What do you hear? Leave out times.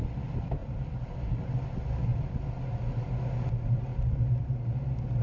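Steady low rumble of wind on the microphone and road-bike tyres rolling on asphalt at speed.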